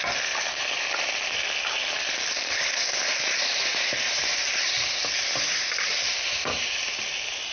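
Sliced beef sizzling in a hot wok while a wooden spatula stirs it, with a couple of sharp taps of the spatula against the pan. The sizzle swells a little in the middle and eases near the end.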